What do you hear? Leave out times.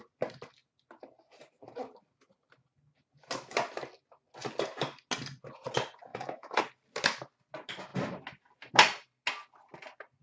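A sealed hockey card box being handled and opened.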